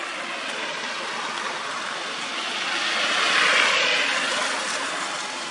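A vehicle passing on the road, its rushing noise swelling to a peak about halfway through and then fading away.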